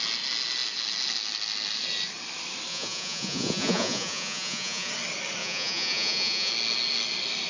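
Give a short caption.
Tractor running with its rear rotary mower cutting tall grass: a steady hissing noise with a high whine, the engine pitch rising and falling a few times.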